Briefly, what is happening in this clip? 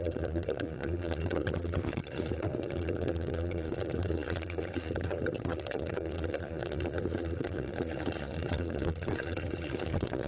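Mountain bike ridden fast down a dirt singletrack: a steady rumbling noise of tyres on dirt and rushing air at the camera, with frequent sharp clacks and knocks as the bike rattles over bumps.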